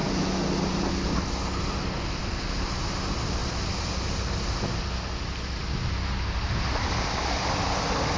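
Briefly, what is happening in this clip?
Small fishing boat's outboard motor running steadily at speed, with the rush of wind and water over the hull.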